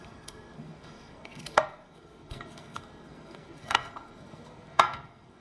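Kitchen knife and fork carving a whole roast chicken in a glass baking dish, the metal clinking sharply against the glass: a few light taps, then three louder clinks, one about one and a half seconds in and two near the end.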